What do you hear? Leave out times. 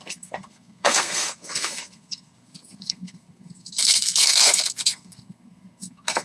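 Wrapping and foil trading-card packs from a 2019 Panini Contenders football box being torn open and crinkled by hand, in repeated short bursts of ripping with pauses between.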